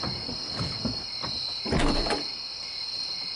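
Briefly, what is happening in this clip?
Two heavy thunks.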